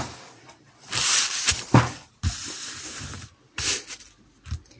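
Sheets of paper rustling and being handled on a tabletop, in several short bursts with a couple of light knocks against the table.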